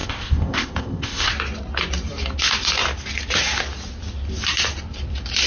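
A sheet of paper being folded and creased by hand into a paper airplane: rustling and crinkling with short taps and swishes. The loudest swish comes near the end.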